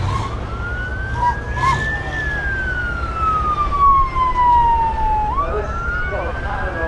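Emergency vehicle siren in a slow wail: its pitch rises for about two seconds, falls for about three, then climbs again near the end. A low steady rumble runs underneath.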